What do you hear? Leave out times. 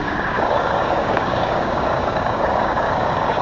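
Steady, even outdoor background noise over open water with a few faint ticks; no distinct event stands out.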